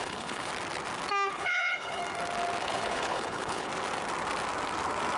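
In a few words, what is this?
freight train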